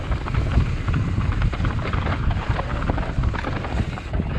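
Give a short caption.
Wind buffeting the microphone over the rumble and rattle of a mountain bike rolling down a rough dirt trail, with frequent short knocks as the tyres hit bumps.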